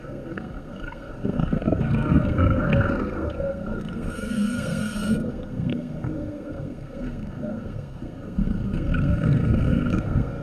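Scuba regulator breathing heard underwater: a hissing inhalation about four seconds in and another near the end, and low rumbling bursts of exhaled bubbles about a second in and again about eight seconds in.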